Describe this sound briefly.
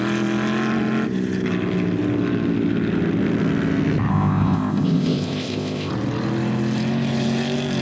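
Sand-rail dune buggy and quad engines running and revving as the vehicles drag race across sand. The engine pitch climbs and falls several times as they accelerate and pass.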